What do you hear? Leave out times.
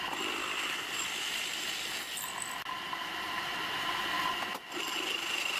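Milling machine end mill cutting a slot in plain steel angle: a steady cutting noise with a high whine.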